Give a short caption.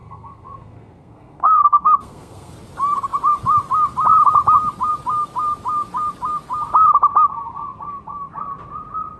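Zebra dove (perkutut) cooing.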